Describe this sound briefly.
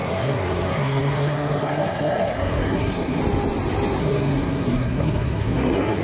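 Heavy intercity buses running hard at speed, their engine and drivetrain giving a steady whine over road and wind noise.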